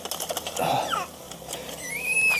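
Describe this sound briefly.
Scattered sharp metallic clicks and clinks as a stainless steel camp kettle is lifted off campfire coals by its wire handle.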